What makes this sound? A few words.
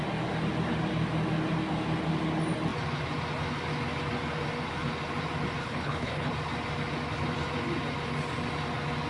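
diesel train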